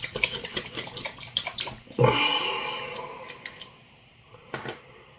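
Rapid light clicking of a hot sauce bottle being handled and its screw cap twisted. A louder sudden sound comes a little over one and a half seconds in and fades over about a second and a half, and one faint click comes near the end.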